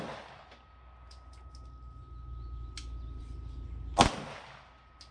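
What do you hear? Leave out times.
Gunshots on an open-air firing line.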